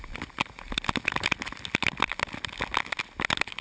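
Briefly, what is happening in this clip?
Heavy rain striking the hikers and the camera: a dense, irregular pattering of drops over the steady rush of muddy floodwater in a narrow sandstone canyon.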